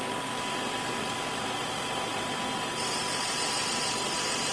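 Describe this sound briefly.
OD grinder running with a steady whine.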